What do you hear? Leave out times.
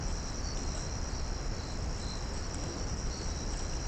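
Night insect chorus of crickets trilling steadily and high-pitched.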